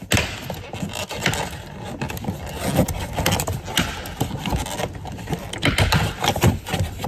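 Plastic rocker switches being pried and popped out of a boat's dash panel: sharp plastic clicks and snaps, single ones spaced a second or more apart and then a quick cluster of several about five and a half seconds in, with handling rustle between.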